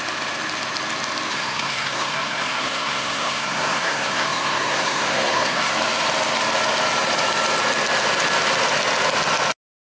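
John Deere 6930 tractor's six-cylinder diesel working under load, pulling a Richard Western muck spreader whose rear beaters are throwing muck. The sound grows steadily louder as the outfit approaches, with a thin high whine over the engine, and cuts off suddenly at the end.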